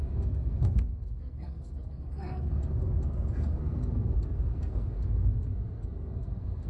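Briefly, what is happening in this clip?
Steady low rumble of road and engine noise from a car cruising on a highway, heard from inside the cabin.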